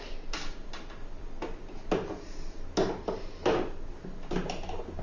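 Plastic clicks and light knocks as an air purifier's filter frames, the white mesh pre-filter among them, are handled and fitted into the unit, about seven irregular knocks in a few seconds.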